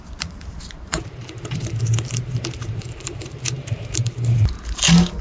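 Light clicks and rattles of a bicycle chain being handled and fed through a rear derailleur's pulley wheels, with one louder sharp noise about four and a half seconds in and a quick run of ticks near the end as the chain is pulled through.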